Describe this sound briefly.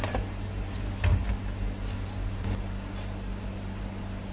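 Steady low electrical hum, with scattered knocks and clicks of a rusty iron hammer head and a steel bar being set into a plastic tub of water for electrolysis.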